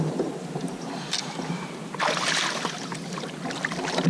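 Paddle moving water in one splashing stroke about two seconds in, among knocks and a sharp click of gear against a plastic fishing kayak, with a knock at the start and another near the end.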